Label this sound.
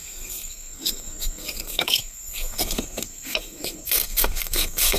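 bamboo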